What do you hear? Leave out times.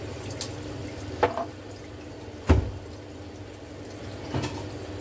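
Eggs frying in oil in a nonstick frying pan: a steady sizzle with a low hum under it, broken by a few sharp knocks.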